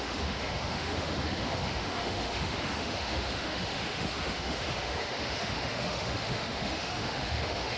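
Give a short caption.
Waterfall pouring over rock into a plunge pool: a steady, even rush of falling and splashing water.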